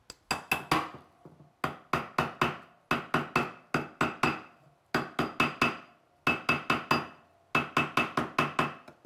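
Mallet tapping a freshly soldered 14-karat gold wedding band round on a metal ring mandrel: about six quick runs of four to six light taps, each with a short metallic ring, with brief pauses between runs.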